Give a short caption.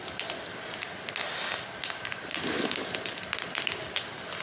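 Wood fire crackling.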